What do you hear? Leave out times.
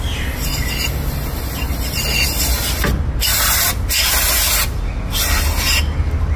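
Aerosol throttle body and mass airflow cleaner sprayed onto an engine sensor in short hissing bursts. The first sprays are faint.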